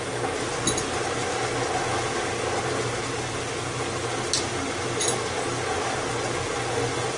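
A steady mechanical hum with a hiss under it, and three sharp clinks of a metal spoon against a small bowl, the loudest about halfway through.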